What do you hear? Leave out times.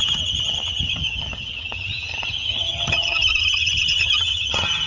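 Laysan albatrosses' courtship dance: several drawn-out, pitched whinnying and moaning calls.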